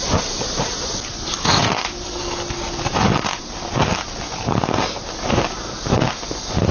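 Shaved ice bitten and chewed close to the microphone: a string of sharp, irregular crunches, one or two a second.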